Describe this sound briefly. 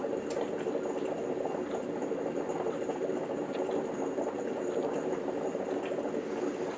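Farberware 2-4 cup stainless steel electric percolator percolating: a steady bubbling of water boiling up through the percolator tube.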